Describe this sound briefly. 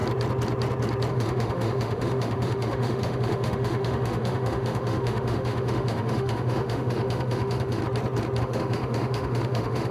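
Home embroidery machine stitching a design: a few clicks.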